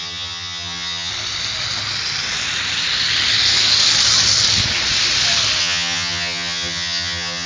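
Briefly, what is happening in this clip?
A car passing on a slushy, wet road.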